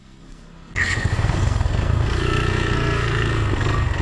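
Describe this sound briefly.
Motorcycle engine running while the bike is ridden, with wind rushing over the handlebar-mounted camera's microphone.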